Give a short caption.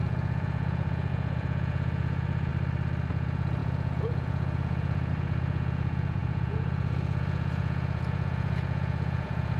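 Wood-Mizer LX150 bandsaw mill's engine running steadily at idle, with the blade not cutting.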